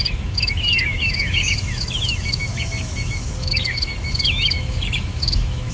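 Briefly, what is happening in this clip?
Outdoor nature ambience: many short bird chirps over a steady, fast-pulsing insect trill, with a low rumble underneath.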